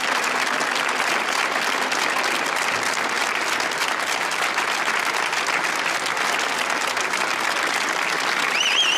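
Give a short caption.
Audience applauding steadily.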